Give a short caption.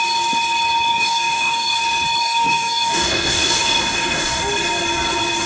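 Steel wheels of the steam tram's carriages squealing against the rails on a curve: several steady squeal tones over the rolling rumble of the train.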